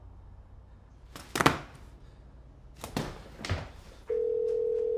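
A few knocks and bumps, the loudest about one and a half seconds in. From about four seconds in comes a phone's ringback tone, one steady ring of an outgoing call heard through the phone's speaker.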